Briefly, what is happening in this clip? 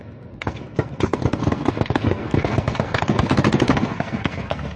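Gunfire in a street shootout.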